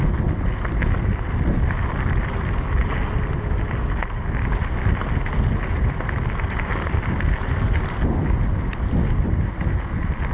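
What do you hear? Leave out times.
Mountain bike rolling fast down a gravel track: heavy wind rush on the microphone over the rumble of tyres on loose gravel, with scattered small rattles and clicks.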